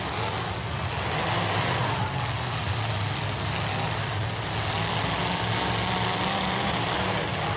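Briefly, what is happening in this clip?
Several demolition derby cars' engines running and revving together in a steady low drone, with the pitch wavering as the cars push and ram each other.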